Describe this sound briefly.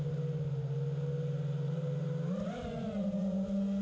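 Racing quadcopter's brushless motors and propellers whining steadily, heard from the onboard camera.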